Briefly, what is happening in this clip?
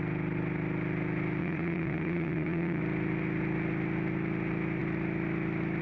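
Motorcycle engine and exhaust running at a steady cruise, with wind rushing over the microphone.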